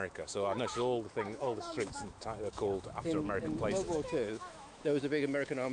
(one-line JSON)
{"title": "Efford Walk Two: Little America - Little America", "date": "2010-09-24 16:12:00", "latitude": "50.39", "longitude": "-4.10", "altitude": "72", "timezone": "Europe/London"}